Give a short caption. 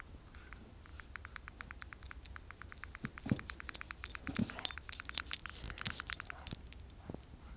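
A dog pawing and scratching at carpet with its claws, in long runs of quick, rapid strokes, with scattered thumps and scrambling footsteps as it chases a laser dot.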